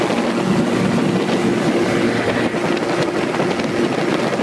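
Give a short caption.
Gyrocopter engine and propeller running steadily at high power, with wind rushing over the microphone.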